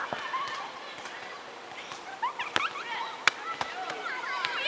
대한민국 서울특별시 서초동 서울교육대학교 - SNUE playground, kids playing soccer
SNUE playground, kids playing soccer, nice reflection
서울교육대학교, 아이들 축구
서초구, 서울, 대한민국, 4 September 2019, ~15:00